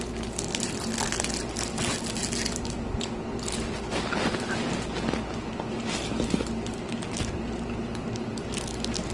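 Gum being chewed close to a phone's microphone: irregular small clicks and smacks, with faint rustling from the phone being handled.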